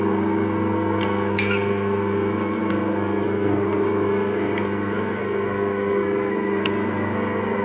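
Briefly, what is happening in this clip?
Mahlkönig EK43S coffee grinder running empty with a steady hum.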